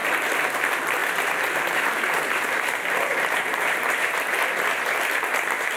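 An auditorium audience applauding steadily: many hands clapping at once, an even wash of claps with a few whoops, in response to a product price announcement.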